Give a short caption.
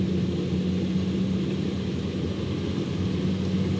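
Kubota DC-105X combine harvester's diesel engine and threshing machinery running under load while harvesting rice, growing louder as the machine comes close.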